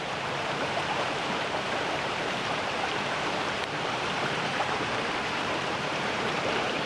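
Shallow river water rushing over rocks below a small waterfall: a steady, even hiss of flowing water.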